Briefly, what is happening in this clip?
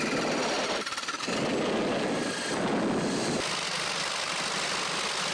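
Electric drill with a spade bit boring through a wooden board.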